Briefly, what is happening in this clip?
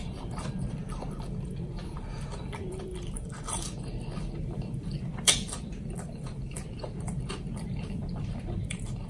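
Close-miked chewing of a mouthful of hot dog in a soft bun, lips closed.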